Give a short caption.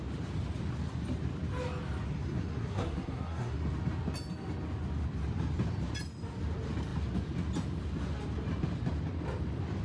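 Covered hopper cars of a freight train rolling past at close range: a steady rumble of steel wheels on the rail, with repeated clicks as the wheels cross rail joints and a few brief high squeaks.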